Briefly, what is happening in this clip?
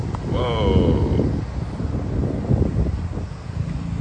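Indistinct background voices over wind buffeting the microphone.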